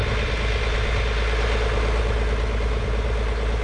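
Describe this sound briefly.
A McCormick MTX150 tractor's 6.8-litre six-cylinder diesel engine running steadily while its McConnel hedge cutter works along a hedge, a constant machine drone with a steady tone throughout.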